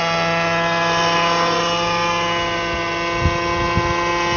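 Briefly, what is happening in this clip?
Radio-controlled Radikal G30 helicopter with a Zenoah G230 two-stroke petrol engine in flight: a steady engine buzz and rotor hum.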